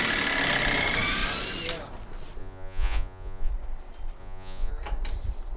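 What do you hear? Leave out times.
Cordless power driver running on screws in a wooden pallet, in two bursts.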